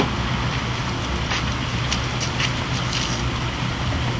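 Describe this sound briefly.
Water rushing and splashing into a concrete fish-hatchery tank, churning the surface to foam, over a low steady hum, with a few light knocks scattered through.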